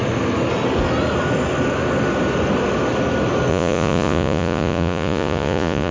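Steady noise of a motorcycle ride: wind and road noise on the microphone, mixed with engine sound, while following a tour bus.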